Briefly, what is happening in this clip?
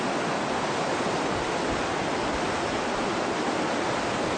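Fast mountain river rushing over rocks.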